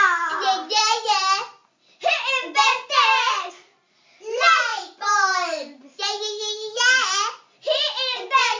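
Young girls singing unaccompanied in short, lively phrases, with one longer held note about six and a half seconds in.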